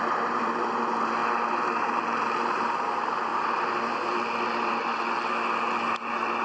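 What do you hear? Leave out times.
Piper PA-46 Malibu's turbocharged six-cylinder piston engine and propeller at climb power, a steady drone as the plane climbs out after takeoff.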